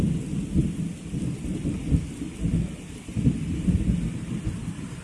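Thunder: a sudden loud clap right at the start, then a deep rolling rumble with repeated low crackles that slowly fades over several seconds, over a faint steady hiss.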